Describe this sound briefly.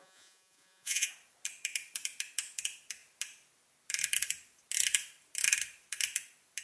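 Mechanical digit counter of a restored vintage measuring wheel clicking over, now working again after having stopped.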